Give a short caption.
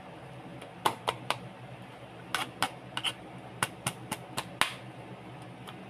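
Kitchen knife chopping raw chicken on a plastic cutting board to mince it.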